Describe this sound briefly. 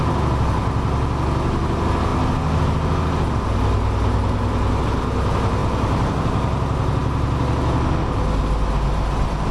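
Gardner 6LXB six-cylinder diesel of a Leyland Olympian double-decker heard from inside the lower deck.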